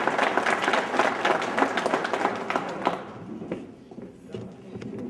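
Audience applauding, a dense patter of clapping that thins out and fades about three seconds in, leaving a few scattered claps.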